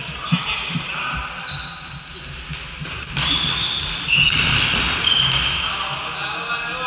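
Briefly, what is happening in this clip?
A futsal ball being kicked and thudding on the hard court, echoing in a large sports hall. Sneakers squeak on the floor and players shout.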